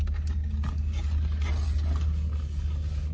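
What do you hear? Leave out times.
Cardboard and paper fast-food packaging being handled, rustling and crinkling.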